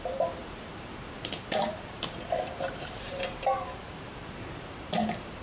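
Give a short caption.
Diced carrot pieces dropping one by one into a mixer jar of milk: irregular sharp taps and clicks, sometimes two or three close together, with a few short low ringing tones among them.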